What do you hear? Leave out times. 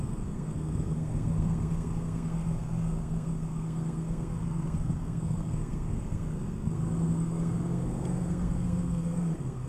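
Stock 2012 Mitsubishi Lancer's engine, heard from inside the cabin while it is driven at speed around a race track, over steady road and tyre rumble.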